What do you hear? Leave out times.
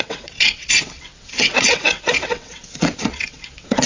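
A clock ticking softly and steadily.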